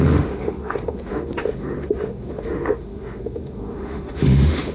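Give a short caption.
Great Dane in labor licking herself: wet licking and mouth smacking.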